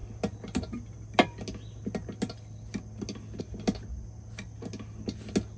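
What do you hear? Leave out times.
Lever-action bucket pump on a 5-gallon pail being worked stroke after stroke, pumping Fluid Film undercoating through a hose into a sprayer bottle. It gives a sharp click on each stroke, repeating steadily.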